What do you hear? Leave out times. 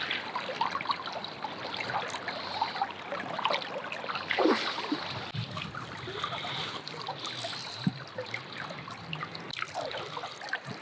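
River water splashing and gurgling against the side of the boat, a busy run of small splashes and trickles.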